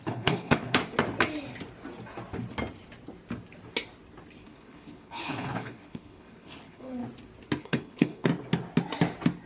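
Plastic ketchup squeeze bottle shaken hard upside down to get the sauce out: two quick runs of knocks, about six a second, one at the start and one near the end.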